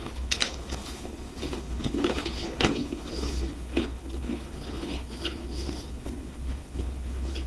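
Close-miked bites into the flaky pastry crust of a chicken and mushroom pie, then chewing, heard as a scatter of sharp crackles and wet mouth sounds. A low steady hum runs underneath.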